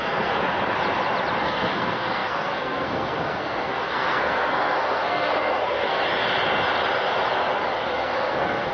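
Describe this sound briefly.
Airbus A320-200's IAE V2500 jet engines on final approach.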